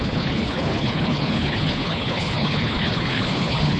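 Steady outdoor street noise at a roadside stall: a continuous low rumble of passing traffic with no single event standing out.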